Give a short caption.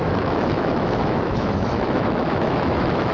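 Loud, steady wind rush on the microphone from moving along a road at speed.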